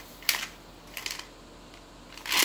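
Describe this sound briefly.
A green plastic toy container being handled.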